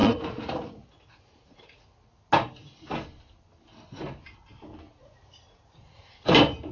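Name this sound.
cordless drill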